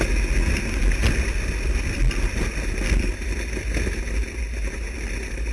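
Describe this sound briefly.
Wingless dirt-track sprint car's V8 engine heard from on board, its pitch rising and falling as it throttles up and lifts around the oval, over a constant low rumble of wind and track noise.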